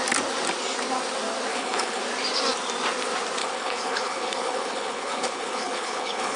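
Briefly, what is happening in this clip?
Honeybees buzzing steadily around an opened hive. A few sharp clicks and scrapes of a metal hive tool prying at the wooden frames come through.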